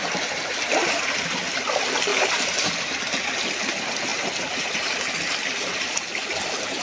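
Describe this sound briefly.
Shallow stream rushing and splashing over rocks, a steady wash of running water.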